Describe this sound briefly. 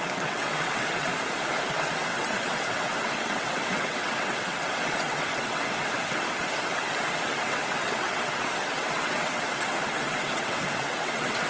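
Stream water running steadily over rocks, with a few faint clicks now and then.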